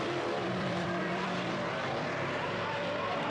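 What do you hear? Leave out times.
A pack of IMCA Modified dirt-track race cars running at race speed, their V8 engines making a steady, loud mix of engine notes that waver in pitch as the cars work through the turns.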